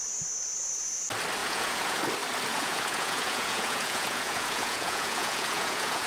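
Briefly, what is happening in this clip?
Shallow stream water rushing over rocks.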